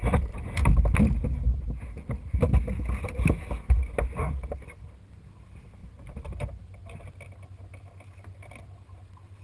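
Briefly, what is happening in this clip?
Kayak paddling on calm water: the paddle blades splash and drip, with knocks and rubbing on the plastic hull.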